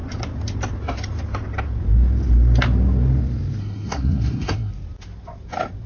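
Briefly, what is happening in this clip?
Scattered clinks and knocks of a steel mounting bracket and a plastic relay box being handled and fitted into place in a car's engine bay.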